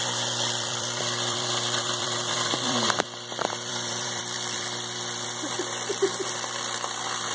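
High-voltage arc from a microwave oven transformer burning into a potato: a steady electrical buzz with a hissing crackle. It falters briefly about three seconds in, then carries on.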